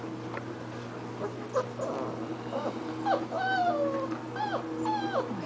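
Six-week-old puppies whimpering: a series of short, high whines from about one and a half seconds in, several sliding down in pitch.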